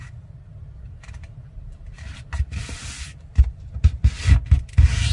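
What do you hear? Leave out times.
A sheet of letter-size paper being folded by hand on a table: the paper slides and rustles as fingers press it flat and run along the creases, with a few sharp taps.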